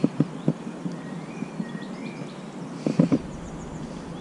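Two quick clusters of low knocks from fishing forceps and their retractor being handled, about four taps a quarter-second in and a second flurry near three seconds, over a steady rush of river water with faint birdsong.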